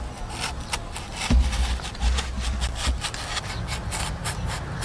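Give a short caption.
Kitchen knife slicing into a fresh banana tree trunk, a quick run of crisp crackling cuts.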